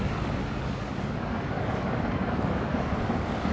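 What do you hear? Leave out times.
Wind buffeting the microphone over the wash of waves on the water, with a low steady rumble underneath as a container ship passes.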